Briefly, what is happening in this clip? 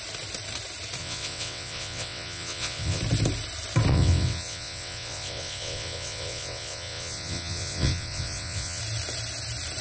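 Carrots and broccoli sizzling in a non-stick frying pan.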